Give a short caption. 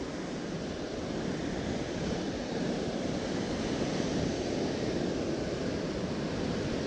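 Steady wash of ocean surf breaking on rocks below, with wind on the microphone.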